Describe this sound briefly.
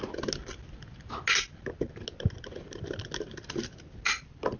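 Screwdriver with a square S1 bit backing screws out of a KitchenAid tilt-head mixer's metal housing: faint scraping and ticking of the bit and screws, with four sharp clicks.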